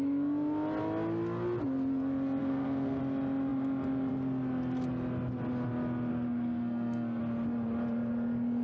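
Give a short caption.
Porsche 911 GT3 RS's naturally aspirated flat-six heard from inside the cabin.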